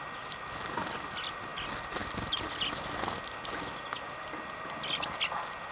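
A flock of greenfinches feeding on black sunflower seeds: many small irregular clicks and taps of seeds being cracked and shifted, with a few short chirps.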